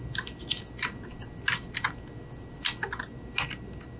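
Computer keyboard and mouse clicks: a dozen or so short, irregular key presses and clicks. The two loudest come around three seconds in.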